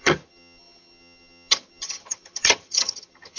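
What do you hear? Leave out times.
Small magnetic balls (neodymium magnet balls) clicking sharply as strips and sheets of them snap onto a wall of magnet balls.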